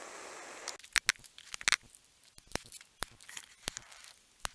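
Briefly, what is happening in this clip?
A utility lighter's flame hisses steadily.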